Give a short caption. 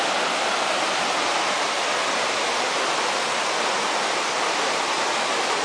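Fast mountain river rushing over rocks in white-water rapids: a loud, steady rush of water that does not change.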